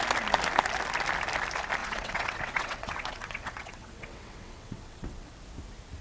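Spectators applauding, the clapping dying away about three and a half seconds in.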